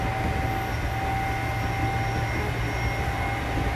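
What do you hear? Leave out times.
Chopper-controlled Odakyu 8000 series electric train running, heard from inside the car: a steady low rumble of the wheels on the rails, with a motor whine that rises slowly in pitch as the train gathers speed.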